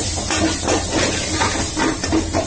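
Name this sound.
frying pan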